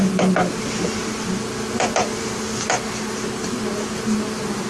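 Quick clicks of an egg incubator's control-panel buttons being pressed to step a setting: four rapid presses at the start, two about two seconds in and one shortly after. Under them runs the steady low hum of the incubator running.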